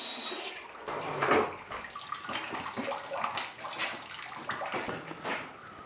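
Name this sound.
running water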